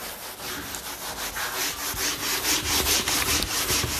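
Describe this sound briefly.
Whiteboard duster wiping a marker diagram off the board.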